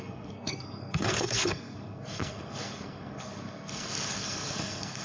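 Thin plastic food-prep glove crinkling as it is pulled onto a hand: a short burst of crackly rustling about a second in, with a click just before it and a sharp tap about a second after.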